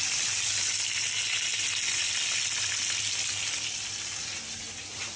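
Fish fillets frying in hot oil in a cast iron pan, a steady sizzle that weakens about three and a half seconds in.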